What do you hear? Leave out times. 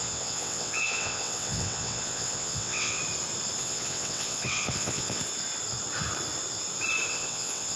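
Steady chorus of insects, like crickets.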